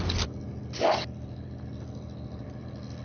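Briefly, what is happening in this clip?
A tape measure worked across a board on sawhorses.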